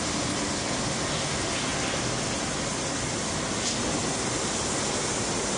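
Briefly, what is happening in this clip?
HOMAG Centateq N-700 nesting CNC machine running: a steady, even machine noise without a clear tone.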